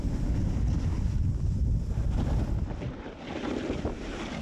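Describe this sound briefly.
Wind rushing over the microphone and a snowboard's edge scraping through snow.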